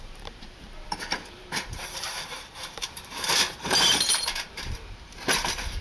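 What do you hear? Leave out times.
Hammer blows smashing the glass and inner parts of a broken Bosch CRT television, with glass shards clinking and clattering.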